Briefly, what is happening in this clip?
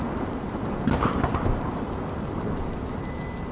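Aerial firework shells bursting.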